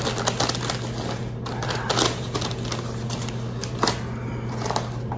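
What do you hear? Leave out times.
A towel-wrapped brisket being set down and handled on a wooden cutting board: scattered knocks and clicks with light cloth and paper rustling, over a steady low hum.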